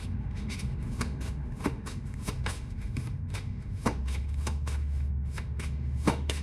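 A tarot deck being shuffled by hand: a run of quick, irregular soft clicks and flicks of cards against each other. A low steady hum comes in about halfway through.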